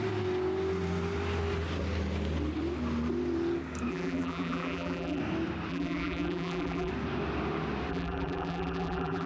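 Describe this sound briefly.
Drift cars sliding through a corner, engines revving hard with the pitch repeatedly climbing and dropping as the throttle is worked, over squealing, spinning tyres. The sound dips briefly near the three-quarter mark as one car gives way to the next.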